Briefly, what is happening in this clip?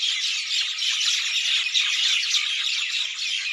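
Many birds chirping and calling at once in a dense, unbroken chorus that stays at an even level.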